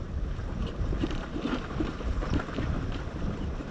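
Wind buffeting the microphone of a motorcycle riding down a rough gravel track, with scattered knocks and rattles as the wheels go over loose stones.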